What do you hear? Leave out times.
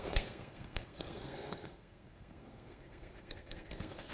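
Pencil scratching short marks on the wooden door rail, with a few light handling clicks.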